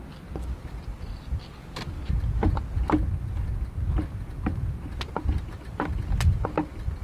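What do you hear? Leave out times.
Kitchen knife cutting ingredients on a cutting board.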